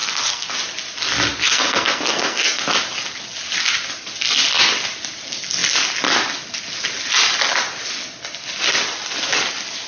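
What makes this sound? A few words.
plastic packaging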